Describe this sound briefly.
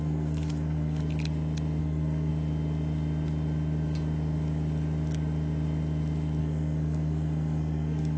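John Deere 755 compact tractor's three-cylinder diesel engine running steadily while it pulls a stump out with a log winch.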